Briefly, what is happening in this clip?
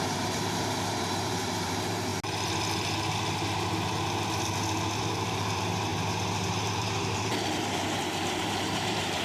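A combine harvester converted into a straw chopper, working under load: its six-cylinder Fiat diesel engine runs steadily, with the chopper cutting wheat straw and blowing it into a trailer. The sound is a constant, loud machine din with a low hum, and its tone shifts abruptly a few times.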